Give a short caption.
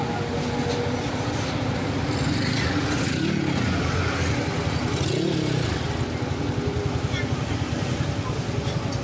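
Busy night-market street ambience: a steady din of crowd voices mixed with road traffic and motorbikes.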